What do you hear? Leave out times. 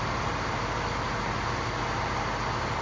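An East Midlands Railway Class 170 Turbostar diesel multiple unit runs into the platform and stands with its diesel engines running.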